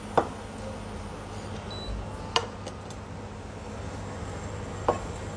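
Three sharp clinks of kitchenware being handled at a counter, glass and dishes knocking together, spaced about two seconds apart, over a steady low hum.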